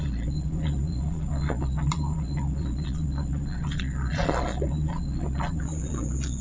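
Close-up eating sounds of rice and vegetable curry eaten by hand: irregular small clicks and smacks of chewing and lips, with soft squelches of fingers mixing rice on a plate, over a steady background hum.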